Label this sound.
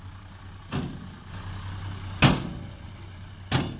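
dump truck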